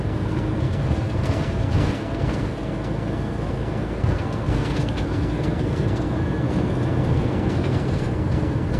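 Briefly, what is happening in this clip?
Cab noise of a Fiat Ducato-based motorhome driving slowly: the diesel engine and tyres give a steady low rumble, with occasional knocks and rattles from the cab and coachwork over bumps in the road.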